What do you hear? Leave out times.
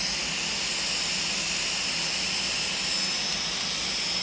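Steady background whir and hiss with a faint high-pitched whine running under it, unchanging and with no distinct events.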